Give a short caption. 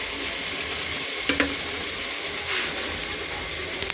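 Vegetables frying and sizzling in a metal cooking pot as they are stirred with a ladle, which knocks against the pot a few times.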